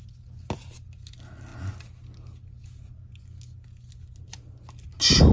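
Plastic action figure being handled and posed: a few small clicks and soft scrapes as the limbs are moved, then one loud, brief rustling bump of hands close to the microphone near the end.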